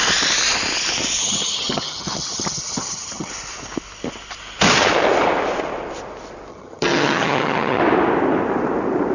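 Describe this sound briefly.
50mm single-shot firework shells going off.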